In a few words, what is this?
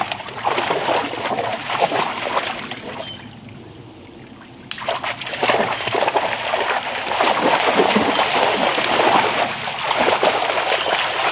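water splashing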